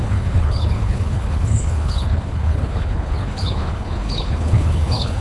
a backyard on Pooley St